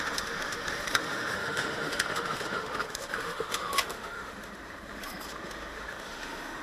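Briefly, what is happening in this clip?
A child's battery-powered ride-on toy motorbike driving over rough tarmac.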